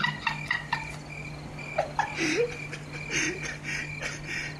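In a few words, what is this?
laughter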